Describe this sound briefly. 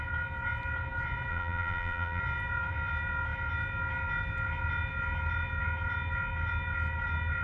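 Level crossing alarm sounding with a steady high ringing tone, over the low rumble of an approaching diesel freight train led by DXR and DFM diesel-electric locomotives. The rumble grows louder as the train nears.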